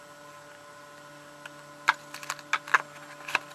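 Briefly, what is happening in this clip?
Silver jewellery being handled and set into a small cardboard jewellery box.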